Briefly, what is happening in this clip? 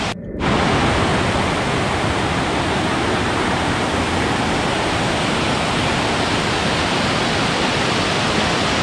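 Waterfall cascading over rocks.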